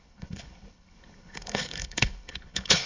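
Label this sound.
camera shutter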